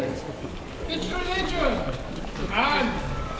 High Cross, Truro Cathedral, Truro, Cornwall, UK - St Piran's Day
Recorded with a shotgun mic.